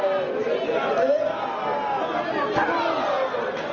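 Crowd of spectators, many voices talking and calling out over one another, with two brief sharp knocks in the second half.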